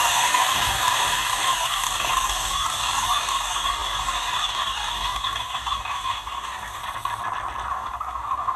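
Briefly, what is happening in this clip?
Tassimo Vivy T12 capsule coffee machine brewing a Suchard hot chocolate disc.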